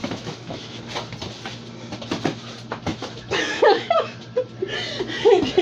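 Sparring punches: a scatter of light slaps and thuds, then from about three and a half seconds in, loud high wavering squeals and cries.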